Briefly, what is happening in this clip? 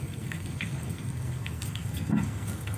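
Potato chunks frying in hot oil in a nonstick wok, a low sizzle.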